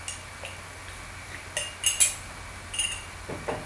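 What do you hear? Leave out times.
Scattered light, sharp clinks and clicks, about twenty at irregular intervals, like small hard objects knocking together, over a low steady hum.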